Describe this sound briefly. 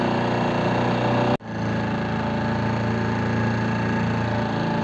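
Small outboard motor on an open fishing boat running steadily underway.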